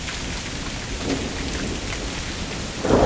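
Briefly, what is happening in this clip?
Steady rain falling.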